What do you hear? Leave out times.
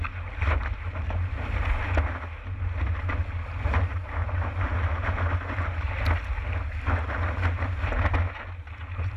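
Water rushing and splashing against the nose of a stand-up paddleboard and a board-mounted action camera, with heavy low wind and water buffeting on the camera's microphone. It is steady and loud.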